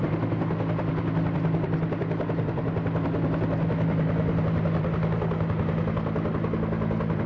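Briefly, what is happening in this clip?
Loud, steady motor drone with a fast, even beating pulse, the kind of sound a helicopter makes.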